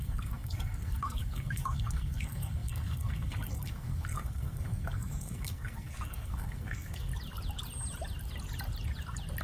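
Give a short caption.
Small creek babbling and trickling steadily over stones, quiet, with a few faint high bird chirps now and then.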